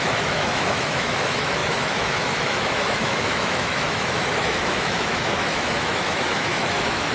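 Floodwater rushing in a torrent down a street, a loud, steady rush of water that does not let up.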